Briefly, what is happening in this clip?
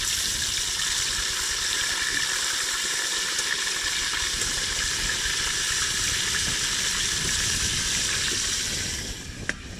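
Seasoned whole fish frying in a pot of hot oil.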